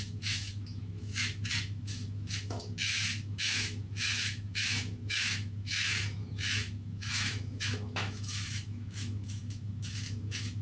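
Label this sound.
safety razor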